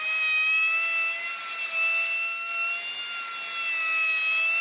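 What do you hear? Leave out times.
Handheld electric plunge router running with a steady high whine, its straight bit cutting into a wooden board; the pitch wavers slightly as the bit takes the cut.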